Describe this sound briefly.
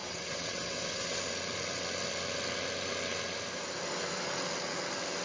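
New Holland T7030 tractor engine running steadily under load together with the noise of working potato-lifting machinery: the front-mounted haulm topper and the trailed potato harvester. The mix changes abruptly several times.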